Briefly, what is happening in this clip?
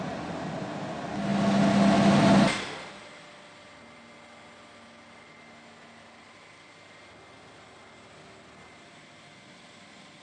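TSOP GX30LV fur ironing and glazing machine running.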